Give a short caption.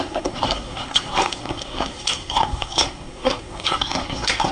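Raw green mango being bitten and chewed close to the microphone: crisp, irregular crunches and wet chewing.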